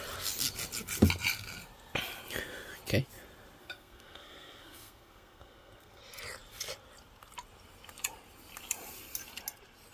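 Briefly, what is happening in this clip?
A serrated steak knife sawing through a thick grilled top sirloin steak, held with a fork, with scattered clicks and scrapes of the cutlery against the plate. It is mostly quiet between the clicks.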